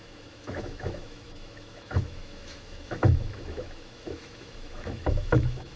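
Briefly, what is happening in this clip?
Oars of a Venetian rowing boat working the water.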